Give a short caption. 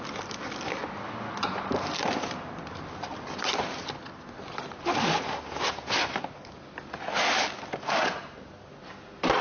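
A new panel air filter being taken out of its cardboard box: irregular rustling, scraping and crinkling of the packaging.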